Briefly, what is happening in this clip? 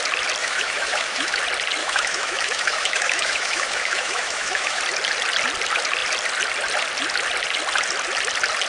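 Aquarium air bubbles bubbling steadily through water: a dense patter of small pops over a constant rushing hiss.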